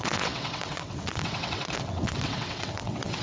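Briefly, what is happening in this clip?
A run of sharp, irregularly spaced cracks or bangs, about fifteen in all, over a murmur of crowd voices.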